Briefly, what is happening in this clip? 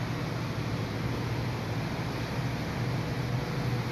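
Steady rushing machinery and ventilation noise with a low hum underneath, the constant background of a ship's galley.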